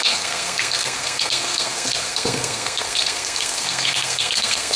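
Banana blossom fritters deep-frying in hot oil in a wok: a steady bubbling sizzle with scattered small pops and crackles.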